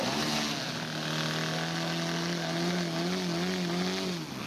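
Radio-controlled model aircraft engine running with a steady drone that wavers slightly, then drops in pitch and dies away near the end.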